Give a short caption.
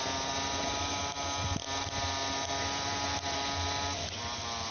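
Race kart engine heard onboard at speed.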